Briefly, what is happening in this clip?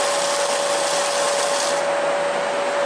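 Electric chainsaw driving the chain round a long 'Medieval'-style Evil Dead replica bar, running steadily with a constant motor whine.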